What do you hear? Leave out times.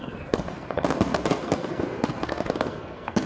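A dense, unbroken barrage of fireworks and firecrackers: rapid cracks and bangs going off continuously.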